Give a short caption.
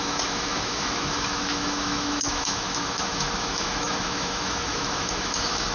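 Hand tapping a box of ground black pepper to shake pepper out. The taps come as sharp, irregular ticks in small clusters, over a faint steady hum.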